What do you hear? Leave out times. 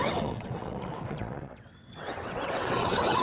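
R/C monster truck driving on a dirt track: tyres scrabbling and scraping through loose dirt with motor noise, swelling and fading as the truck speeds up and slows.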